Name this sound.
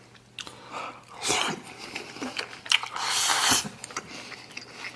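chewing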